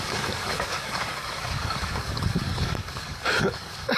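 Horse-drawn carriage rolling past over snow, a steady low rumble of wheels and hooves. Two short, loud sounds come near the end.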